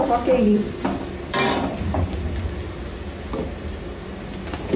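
Vegetables frying in hot oil in a pan, with a steady sizzle and the scrape of stirring. About one and a half seconds in there is one sharp clatter, likely a spatula striking the pan, and a few faint knocks later.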